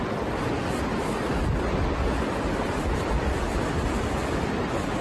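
Steady outdoor rushing noise, even and unbroken, with two faint low bumps, one a little over a second in and one a little under four.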